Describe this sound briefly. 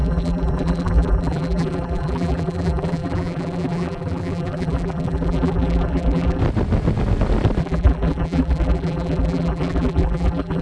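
3DR Solo quadcopter's electric motors and propellers, heard up close from the onboard camera.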